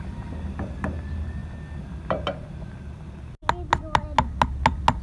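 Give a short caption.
Stone pestle pounding coriander and green chilies in a stone mortar.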